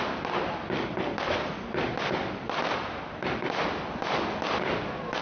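Aerial fireworks bursting: a rapid, irregular run of sharp bangs, two or three a second, over a continuous crackling hiss.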